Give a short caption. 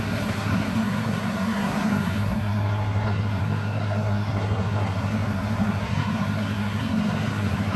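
Two EMD SD70ACe diesel locomotives leading a loaded coal train, their V16 two-stroke engines running with a steady low drone as they approach and pass close.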